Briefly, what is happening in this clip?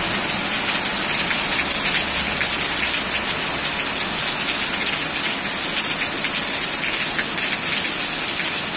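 Heavy rain falling steadily, an even, unbroken hiss.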